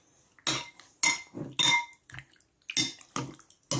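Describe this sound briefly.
Metal kitchen tongs clinking against a glass bowl while tossing raw chicken in marinade: irregular sharp clinks, a few of them ringing briefly.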